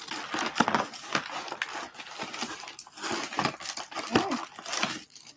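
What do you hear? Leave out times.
Clear plastic bag crinkling and rustling as a packaged item is handled, in stretches with short pauses between them.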